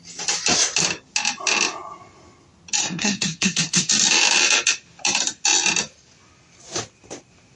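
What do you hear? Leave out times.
Hand tools working on insulated electrical wires at a plastic box: bursts of clicking, snipping and rustling as the wires are clipped and handled with cutters.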